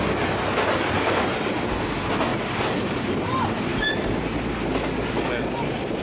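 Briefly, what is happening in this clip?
Steady running noise of a passenger train heard from an open carriage window: wheels on the rails and rushing air over a low drone.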